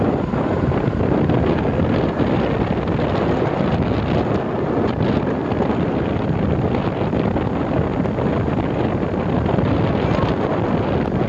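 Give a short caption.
Steady wind rush on the microphone mixed with the running noise of a vehicle driving along a mountain road: engine and tyres, with no clear pitch.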